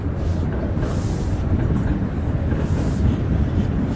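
A modern tram running along street tracks, a steady low rumble with some higher hiss over it.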